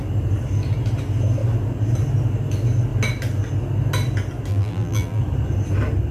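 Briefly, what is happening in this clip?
A knife clicking and scraping against a glass bowl as set agar jelly is cut into pieces, over a loud steady low hum.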